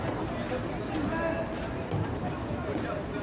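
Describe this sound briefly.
Indistinct voices of people talking at a distance, with a steady low rumble and a few sharp knocks.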